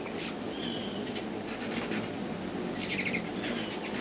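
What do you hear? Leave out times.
Hummingbirds chipping: short, high, squeaky chips scattered throughout.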